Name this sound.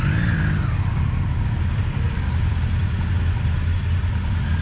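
motorcycle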